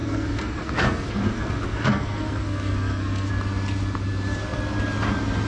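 Steady low engine rumble, with two short knocks about half a second in and again a second later. A faint high whine comes in about halfway through.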